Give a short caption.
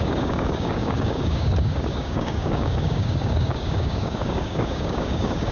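De Havilland DH.83 Fox Moth's Gipsy Major engine throttled back, with propeller, wind rush and wheel rumble, heard from the open cockpit as the biplane touches down and rolls out on the runway. A high whine slowly falls in pitch as the aircraft slows.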